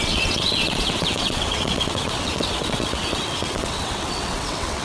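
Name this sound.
forest ambience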